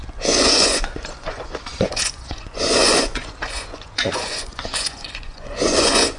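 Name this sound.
eating noodles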